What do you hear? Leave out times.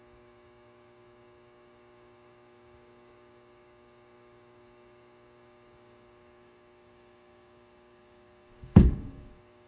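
Steady low electrical hum with a few small clicks and rustles.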